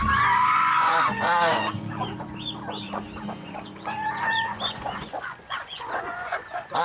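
Farmyard poultry flock of chickens, Muscovy ducks, ducklings and domestic geese calling while they feed, with many short, high calls and clucks. A louder call comes about a second in, and another near the end.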